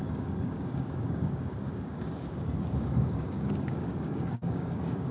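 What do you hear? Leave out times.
Steady road and engine noise inside a moving car's cabin, a low even rumble.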